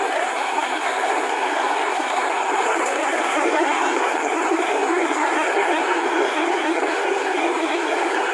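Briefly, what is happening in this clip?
Massey Ferguson tractor's diesel engine running steadily under load, driving a rear rotary tiller through wet paddy mud.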